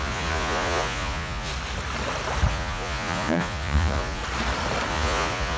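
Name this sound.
waves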